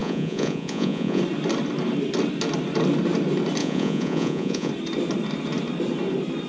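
An adjustable metal angle clamp being handled and set on square steel tubing on a steel table: a run of small, irregular metal clicks and rattles.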